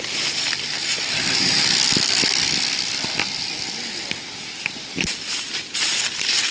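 Road racing bicycle passing on a concrete lane: a hiss of tyres and rushing air swells and fades, with a few sharp clicks, the loudest about five seconds in.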